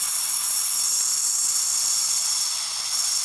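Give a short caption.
H01-2 oxy-propane torch flame hissing steadily.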